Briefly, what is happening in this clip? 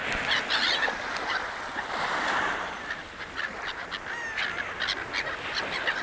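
A flock of gulls calling over gently breaking surf, many short overlapping cries that thicken into busier bursts several times as the birds crowd in to be fed.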